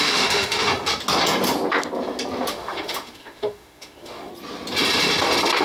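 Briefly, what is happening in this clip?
Foosball being played on a wooden table: the ball and plastic players clacking, with rods knocking and sliding, in several busy bursts separated by short lulls.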